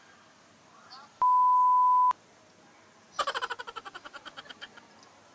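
An edited-in bleep: one steady, loud, high beep about a second long, starting one and a half seconds in. About a second later comes a rapid run of short pulses, some ten a second, fading out over about a second and a half.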